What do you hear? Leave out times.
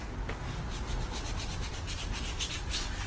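Paintbrush rubbing and dragging wet paint across paper: faint, repeated irregular strokes.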